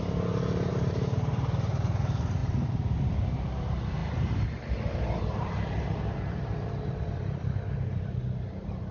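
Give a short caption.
Steady low rumble of wind buffeting the phone's microphone outdoors, with a few vehicles swishing past in swells that rise and fade.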